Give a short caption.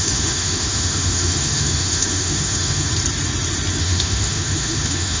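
A thin stream of tap water running steadily into a sink and over a glass lab bottle that is turned under it. The water is cooling the hot, freshly melted agarose gel inside.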